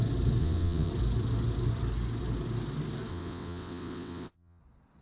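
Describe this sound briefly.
Miniature ride-on steam train passing close by on its track: a steady, loud rumble of wheels on the rails.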